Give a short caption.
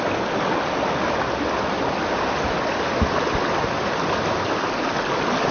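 Steady rush of river water tumbling over rocks and around boulders in a fast riffle.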